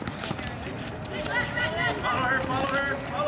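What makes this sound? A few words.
children shouting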